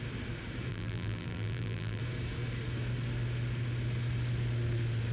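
Airliner engines at takeoff power heard from inside the cabin during liftoff and the initial climb: a loud, steady low drone over a wide hiss, growing slightly louder.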